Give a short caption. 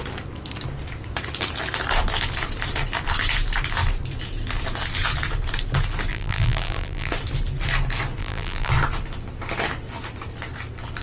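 Foil trading-card pack wrappers being torn open and crinkled by hand.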